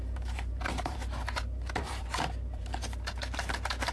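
Light clicks and taps of a cardboard packaging insert being handled and pried at, scattered at first and coming quicker near the end, over a steady low hum.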